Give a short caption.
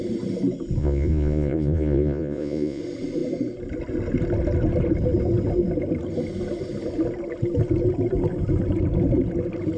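Scuba diver breathing through a regulator underwater.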